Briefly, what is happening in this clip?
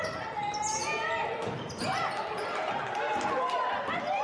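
A basketball game in an echoing sports hall: the ball bouncing on the wooden court while players, coaches and spectators shout.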